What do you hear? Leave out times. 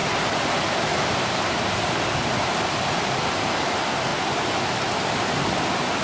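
Heavy rain falling steadily, an even hiss that holds at the same level throughout.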